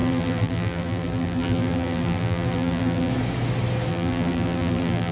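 Steady machine hum with a fan-like hiss from shop equipment, a low electrical hum under it and a fainter tone that cuts in and out every second or so.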